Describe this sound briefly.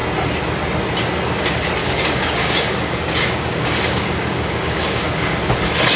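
A steady rumbling hiss runs throughout.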